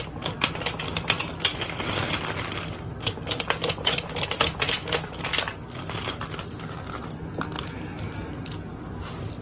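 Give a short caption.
Rapid plastic clicking and clacking from a B-Daman Strike-Cobra marble launcher firing shot after shot, with marbles clattering against the plastic break bomb target. The clicks come in quick runs broken by short pauses.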